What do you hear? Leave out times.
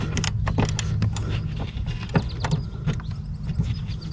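Small hand ratchet with a 7mm socket clicking in short, irregular runs as it backs out rusty kick-panel screws, over a steady low hum.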